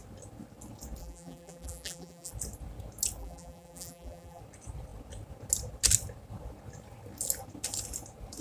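Close-up eating sounds: a person chewing a mouthful of rice and fried salmon, with scattered soft wet smacks and clicks of the lips and mouth.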